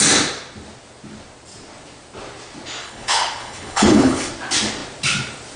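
Brief scrapes and knocks from a pole sander with a round sanding pad being handled and picked up. There is a short scrape at the start, a quiet stretch, then a cluster of knocks and scuffs in the second half.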